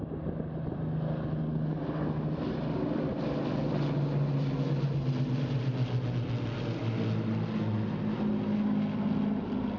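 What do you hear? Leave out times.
Two four-engined Avro Lancaster bombers and two Spitfires flying past in formation, the even drone of their Rolls-Royce Merlin piston engines with several engine tones beating together.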